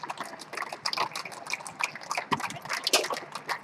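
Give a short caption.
Tornado foosball table in play: a rapid, irregular run of sharp clacks as the hard ball is tapped and passed between the men and knocks against the rods and walls.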